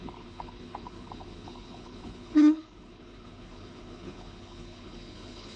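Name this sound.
vehicle horn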